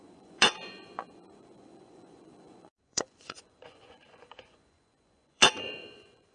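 Two shots from a Kral NP-02 pre-charged air rifle, about five seconds apart, each a sharp crack with a short metallic ring. Lighter clicks and a little rustling come in between.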